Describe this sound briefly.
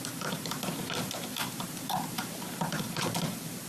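Irregular light clicks and taps of a loom hook and rubber bands against the plastic pegs of a Rainbow Loom as bands are hooked and looped.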